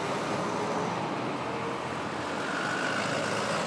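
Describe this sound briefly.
Road traffic passing close by.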